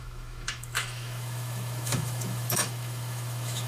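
A few sharp metallic clicks and knocks as a cable is worked loose from a lead-acid battery terminal, the loudest about two-thirds of the way through, over a steady low hum.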